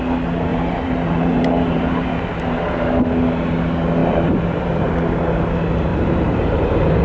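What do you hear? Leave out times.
Jet airliner's twin engines at takeoff power.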